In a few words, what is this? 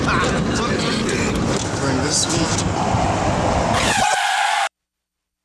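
traffic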